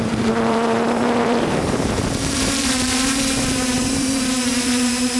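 Multirotor drone's electric motors and propellers buzzing steadily, picked up by the onboard camera. A rush of wind noise covers the first couple of seconds, and the buzz steps up slightly in pitch about halfway through.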